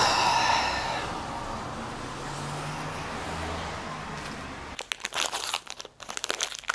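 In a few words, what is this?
snack wrapper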